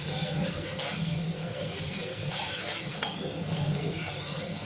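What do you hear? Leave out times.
Metal spatula stirring and scraping masala and potato as they fry in an aluminium kadai, with a light sizzle.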